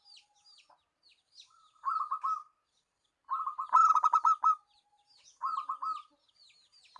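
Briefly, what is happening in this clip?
Zebra dove (perkutut) cooing.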